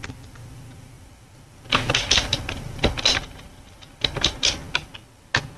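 Typing on a computer keyboard in short runs of keystrokes: a quick flurry about two seconds in, another a little past four seconds, and a last few keys near the end.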